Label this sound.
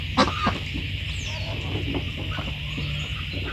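chicken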